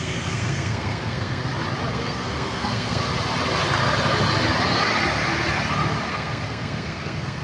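Road traffic, mostly motor scooters riding past, as a steady hum that swells briefly about halfway through as one passes close.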